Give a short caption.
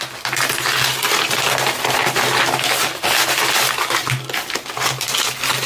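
Padded kraft-paper mailing envelopes being torn open and handled: continuous irregular crinkling and crackling of stiff paper.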